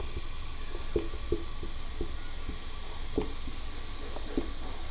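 Marker pen writing on a whiteboard: short, irregular squeaks and scratches of the pen strokes over a steady background hiss.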